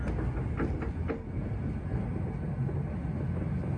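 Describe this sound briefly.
MBTA Red Line subway train running on the rails: a steady low rumble that grows louder.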